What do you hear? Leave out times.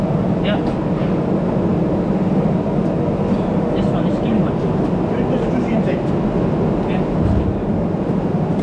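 People talking in the background over a steady low hum, with scattered small knocks and clicks as wet sea cucumbers are handled into a plastic crate.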